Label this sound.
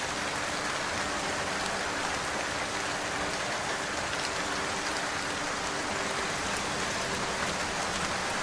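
rain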